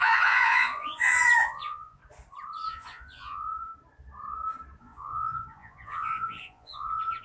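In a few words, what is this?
rooster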